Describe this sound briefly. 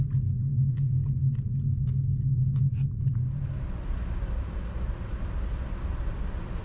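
Steady low rumble and hum of the large car ferry Ishikari's engines and machinery, heard inside the ship.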